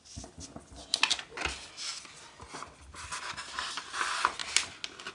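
A large sheet of origami paper being folded in half as a precrease: it rustles and crackles as it is lifted and brought over, then gives a longer scraping rustle as the fold is pressed flat. Two sharp crackles stand out, a little over half a second in and near the end.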